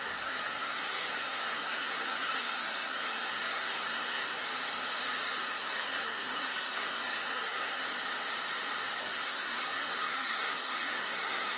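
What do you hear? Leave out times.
Electric heat gun running steadily, its fan blowing an even rush of hot air to shrink heat-shrink tubing over crimped wire connectors.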